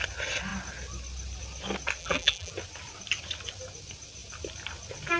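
Close-miked eating of chicken biryani by hand: wet mouth smacks and chewing clicks, scattered and irregular, with a brief pitched sound near the end.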